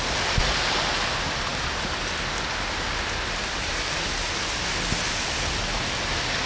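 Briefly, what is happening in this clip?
Heavy rain pouring down on a street, a steady hiss that swells louder a few times.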